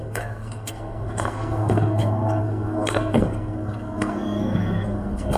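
Pickleball paddles hitting a plastic ball: a series of sharp, irregular pocks over a steady low hum.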